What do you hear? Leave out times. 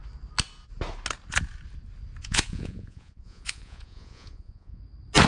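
9mm AR-style pistol-caliber carbine, an Aero Precision EPC-9 build, firing a string of shots.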